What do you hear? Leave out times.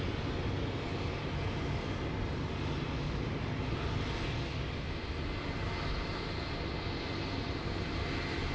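Boeing 727's hush-kitted Pratt & Whitney JT8D jet engines idling.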